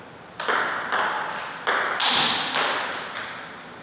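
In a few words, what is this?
table tennis ball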